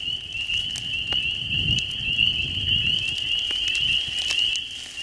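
A steady high-pitched trilling, wavering in a fast even pulse, runs without a break. A low rumble swells and fades about the middle, with a few faint clicks.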